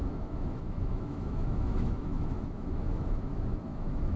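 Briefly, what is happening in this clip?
Inside a Yutong coach cruising on a motorway: steady engine drone and tyre rumble with a constant hum.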